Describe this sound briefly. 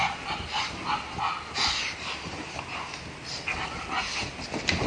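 Two pugs playing on a bed, making a run of short, soft dog noises.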